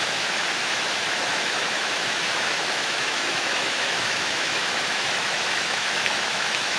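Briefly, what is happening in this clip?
Several ornamental fountain jets splashing into a pond: a steady, even rush of falling water.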